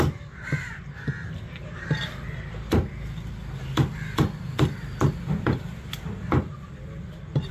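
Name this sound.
chopping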